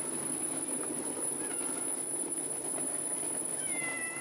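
A cat meows once near the end, a short call falling slightly in pitch, over a steady background hum.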